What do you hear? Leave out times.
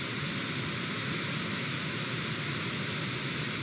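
Steady rush of fast-flowing river water, an even hiss that does not change.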